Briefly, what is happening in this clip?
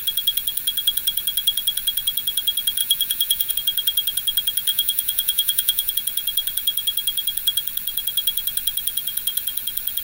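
Zenith El Primero 3600 automatic chronograph movement ticking faintly and rapidly.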